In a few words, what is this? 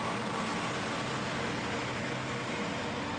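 vehicle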